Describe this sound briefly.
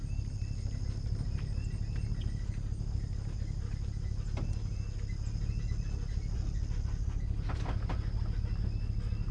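Engine idling with a steady low rumble, while insects buzz in a thin high drone and birds chirp now and then.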